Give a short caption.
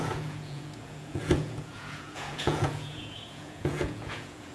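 Hand embroidery.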